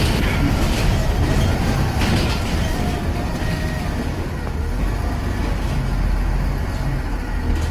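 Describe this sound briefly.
Cabin sound of a Startrans President FE bus with a Cummins ISB 5.9 CNG engine.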